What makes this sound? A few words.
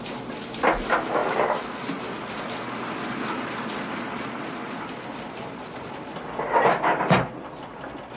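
machine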